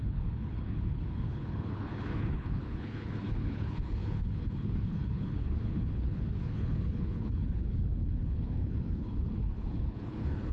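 Fendt Vario 820 tractor running steadily under load while its Dragone butterfly mulcher shreds standing cover crop: a continuous low engine rumble under a rushing hiss of chopped material that swells now and then.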